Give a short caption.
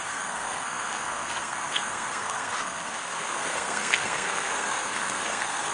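Outdoor insect chorus: a steady high-pitched drone of insects.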